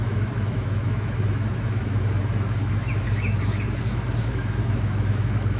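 A steady low hum, with a few faint bird chirps about three seconds in.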